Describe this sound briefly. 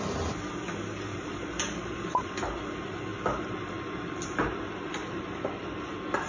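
Wooden spatula stirring and scraping scrambled eggs around a nonstick saucepan, with scattered light knocks against the pan.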